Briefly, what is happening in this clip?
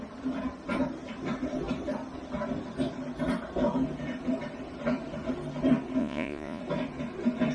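Heavy downpour: a steady rush of rain with many irregular sharp drop hits close by.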